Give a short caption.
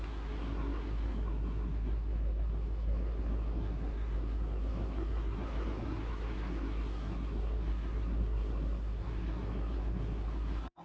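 Small fishing boat's outboard motor running steadily at trolling speed.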